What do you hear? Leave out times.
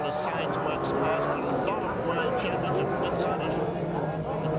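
Rallycross supercar engines at full race pace, the pitch rising and falling over and over with gear changes and corners, with scattered sharp cracks.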